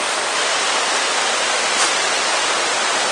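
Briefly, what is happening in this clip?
Steady, even hiss of forest ambience.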